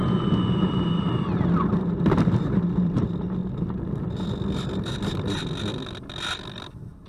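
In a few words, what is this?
ducted fan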